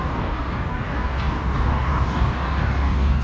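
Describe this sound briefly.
City street traffic: a motor vehicle passes close.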